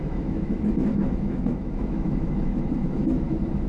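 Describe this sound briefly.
Argo Semeru passenger train running on the track: a steady rumble of wheels on rail with occasional sharp clacks.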